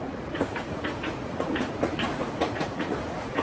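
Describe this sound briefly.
Computer keyboard being typed on.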